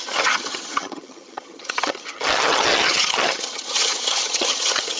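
Packaging wrap crinkling and rustling as a small parcel item is unwrapped by hand, loudest in a burst of crackling and handling bumps about two and a half seconds in.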